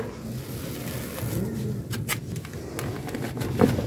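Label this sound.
charcoal powder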